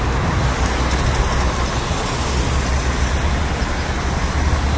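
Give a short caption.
Street traffic.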